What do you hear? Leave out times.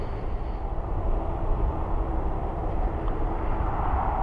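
Twin CFM56-7B turbofans of a Boeing 737-700 running at high power on the takeoff roll: a continuous deep jet rumble.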